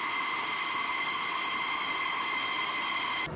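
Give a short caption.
F-16 fighter jet engine running at taxi idle, with a steady high-pitched turbine whine over the exhaust noise.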